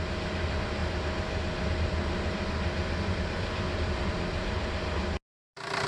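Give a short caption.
Engine idling with a steady low rumble.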